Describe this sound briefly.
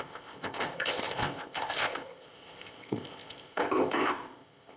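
Small metallic clicks and clinks of a hex key turning the cover screws of an inverter, irregular.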